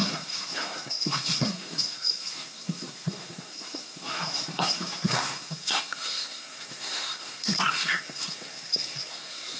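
A dog and a cat play-fighting: irregular bursts of scuffling, bumping and dog mouthing noises, loudest about one and a half seconds in and again near the end.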